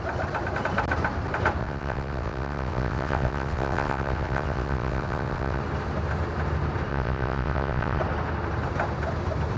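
Bus running on the road, heard from inside the passenger cabin: a steady low engine and road rumble with a few light rattles.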